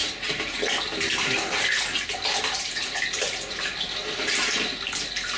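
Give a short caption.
Water sloshing and splashing in a plastic tote as a hand stirs through soaked granulated stone-wool grow medium, mixing in liquid nutrient. Irregular splashes.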